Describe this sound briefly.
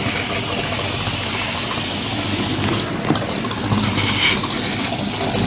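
Engines of classic Mopar cars running as they drive slowly past one after another.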